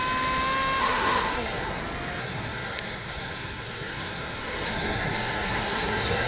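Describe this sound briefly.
Electric motor and propeller of a Dynam Snow Bird radio-controlled model plane whining in flight, heard from on board with wind rushing past. The pitch steps down and back up as the throttle changes.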